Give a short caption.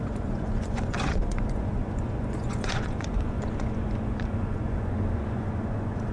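Light clicks and metallic rattling from handling a bladed swim jig and a just-caught spotted bay bass being unhooked.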